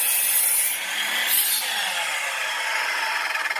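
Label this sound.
miter saw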